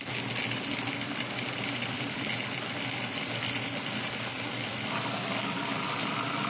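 Electric food processor running steadily, its motor whirring and blades chopping vegetables, switched on about a quarter second in.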